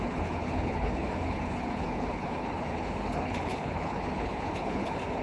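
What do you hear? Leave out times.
Steady background hum and hiss, like a fan or room machinery.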